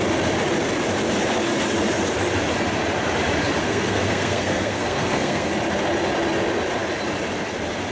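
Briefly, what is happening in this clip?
Union Pacific freight train of covered hopper cars rolling past at speed.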